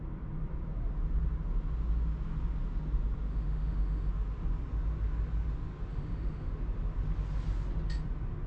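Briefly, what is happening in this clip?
Passenger lift car running between floors: a steady low rumble and hum.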